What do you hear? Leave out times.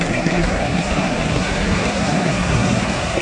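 Cars and a minibus driving slowly past one after another, their engines running in a steady low rumble.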